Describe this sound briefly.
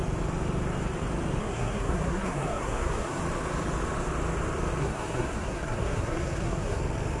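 Motorcycle riding through city traffic: the engine running steadily under a dense rush of road and traffic noise.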